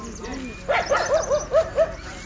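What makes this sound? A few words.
animal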